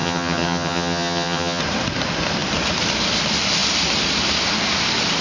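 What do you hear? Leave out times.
Street traffic in the rain: a steady hiss of rain and tyres on wet cobblestones.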